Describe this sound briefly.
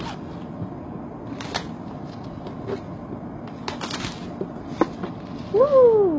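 Plastic shrink-wrap being peeled and torn off a cardboard box, giving scattered crinkles and crackles.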